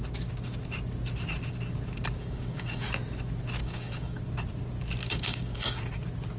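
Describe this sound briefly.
Topps Chrome trading cards sliding and scraping against each other as a stack is thumbed through by hand: faint rubs and light clicks.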